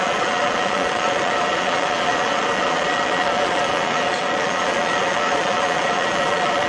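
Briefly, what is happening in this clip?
KitchenAid stand mixer running steadily with its whisk whipping heavy cream: an even motor whir with a steady whine.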